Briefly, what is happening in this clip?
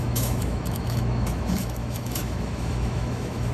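Kitchen knife filleting a mackerel on a plastic cutting board: quiet scrapes and a few light clicks as the blade runs along the backbone.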